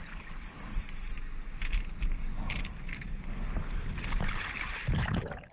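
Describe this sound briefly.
Water sloshing and gurgling around a camera used underwater while a freediver swims, with irregular sharp splashes.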